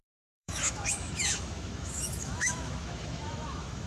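A young macaque giving several short, high-pitched squeaks and squeals that sweep steeply in pitch, over a steady low background rumble. The sound drops out completely for about half a second just after the start.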